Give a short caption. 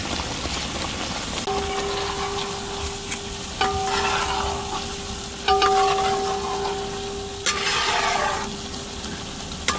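A metal spatula stirs and scrapes boiled eggs through thick, sizzling masala in a large metal pan, in repeated short strokes.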